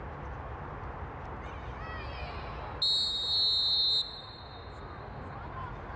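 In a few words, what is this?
whistle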